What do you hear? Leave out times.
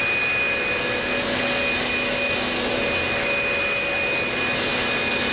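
Several corded electric leaf blowers running at once: a steady high whine over a rush of air.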